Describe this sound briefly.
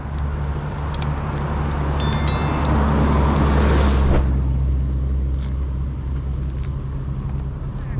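A bus driving past on the road.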